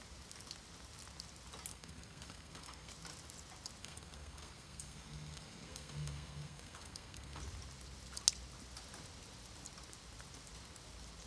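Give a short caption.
Rain falling on wet stone paving and shallow puddles.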